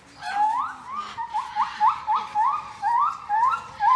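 An animal's short, rising whistle-like calls, repeated about three times a second, starting about half a second in.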